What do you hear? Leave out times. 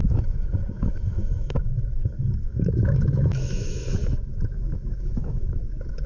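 Underwater sound picked up by a diver's camera: a steady low rumble of water and bubbles.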